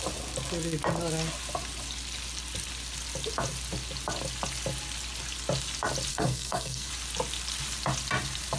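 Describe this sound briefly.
Sliced onions sizzling in hot oil in a wok, still pale and softening, while a wooden spoon stirs them and knocks and scrapes against the pan. The sizzle is steady; the spoon knocks come now and then.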